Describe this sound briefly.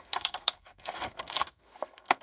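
Scissors snipping through a doll box's plastic packaging and ties, with plastic crinkling and rustling as the doll is freed from its tray: a long run of small sharp clicks and snips.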